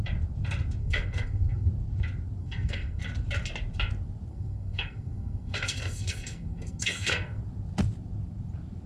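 A squirrel's claws scratching and tapping on a metal squirrel baffle: a quick irregular series of short scrapes and clicks, each with a slight metallic ring, over a low rumble.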